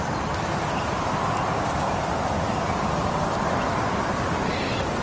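Steady low background hiss, like room tone, with a few faint ticks.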